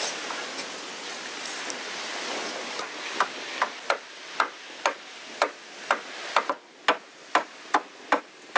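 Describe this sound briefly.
Hand tools shaping timber.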